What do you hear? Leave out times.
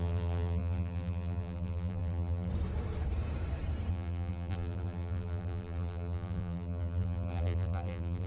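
Steady low engine drone heard from inside a moving truck's cab on the highway, holding an even pitch throughout.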